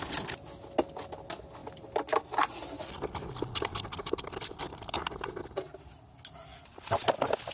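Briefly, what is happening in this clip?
Hand socket ratchet clicking in quick runs of ticks, with the tapping of metal tools, as the bolts of the timing belt cover are worked loose.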